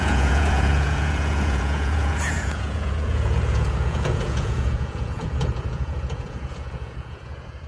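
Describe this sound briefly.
Tractor diesel engines running under load as they haul trolleys of sand, with a steady low drone.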